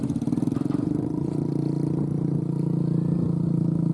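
Motor vehicle engines: motorcycles passing close by and a heavily loaded truck climbing the road. The engines settle into a steady low drone about one and a half seconds in.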